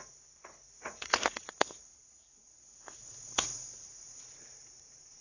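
Steady high-pitched chirring of crickets or similar insects, with a few sharp clicks and knocks: one just after the start, a quick run of them about one and a half seconds in, and one more past the middle.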